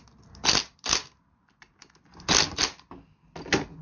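Socket ratchet clicking in about four short bursts as a bolt on the VTEC solenoid and oil filter adapter housing is run down.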